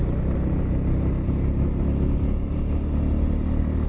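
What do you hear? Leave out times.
Motorcycle engine running steadily while riding, its pitch rising and falling with speed.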